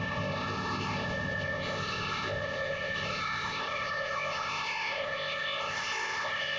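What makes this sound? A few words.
fire truck siren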